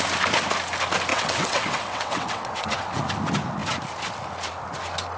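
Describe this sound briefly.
A horse's hoofbeats at canter on a soft, muddy arena surface.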